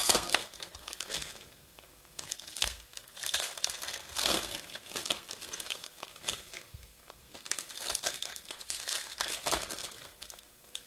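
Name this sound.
card pack wrapper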